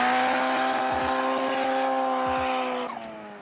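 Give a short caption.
Engine-swapped, turbocharged Porsche 911 accelerating hard.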